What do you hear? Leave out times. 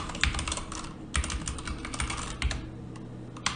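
Computer keyboard keys clicking as a password is typed.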